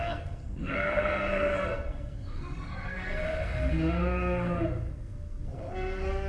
This is the sound of the lambing barn in which the ewes and their lambs are currently being kept. It is full of recently born lambs and ewes, and pregnant ewes who are about to have their lambs.